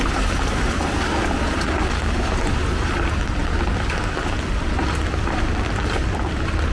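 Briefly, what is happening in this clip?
Street traffic on a rain-wet road: a steady hiss of tyres on wet tarmac over a low rumble.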